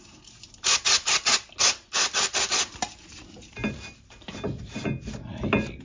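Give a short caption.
A cloth rag rubbing and wiping a brake caliper and its bracket clean.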